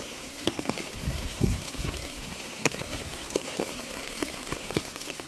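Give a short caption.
Steady rain falling on a surface.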